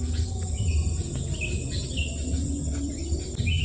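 Insects trilling steadily at a high pitch, with short, slightly falling bird chirps several times, over a steady low rumble.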